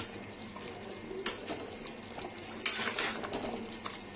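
A steel ladle stirring thin potato curry in a steel kadhai: gravy sloshing and pouring back off the ladle, with a few light knocks of the ladle against the pan.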